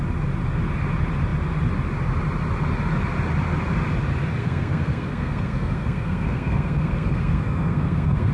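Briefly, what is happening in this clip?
Steady engine and road rumble of a moving vehicle, heard from inside while driving through city streets.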